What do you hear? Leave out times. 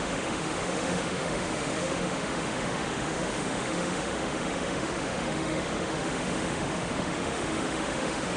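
Steady rush of churning water and wind at sea, under a low, even engine drone from ships underway.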